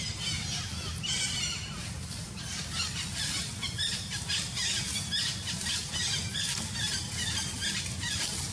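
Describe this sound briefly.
Monkeys giving high-pitched squeals and chirps.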